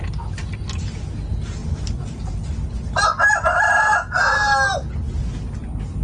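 A rooster crowing once, a call of about two seconds starting some three seconds in, with a short dip before its last part, over a steady low rumble.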